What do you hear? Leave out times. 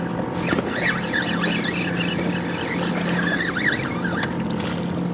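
Water slapping and sloshing against the hull of a small boat, with wind on the microphone.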